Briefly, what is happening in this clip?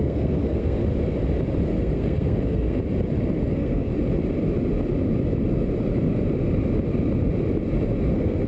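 Loud, steady, low rumble of wind rushing over a camera riding on a 4 m ASW 20 model glider in flight, with no motor tone.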